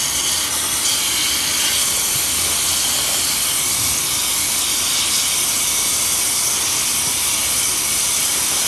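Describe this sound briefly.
Tap water running steadily over a soapy sponge held under the faucet and pouring into a foam-filled sink, an even hiss that does not change.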